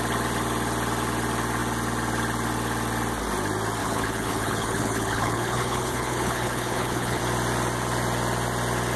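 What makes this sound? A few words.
tractor engine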